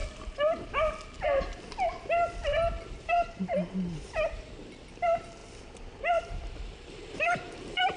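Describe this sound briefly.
Rabbit-hunting beagles baying on a rabbit's trail.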